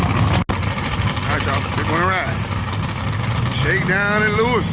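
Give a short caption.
Small-block V8 drag car doing a burnout.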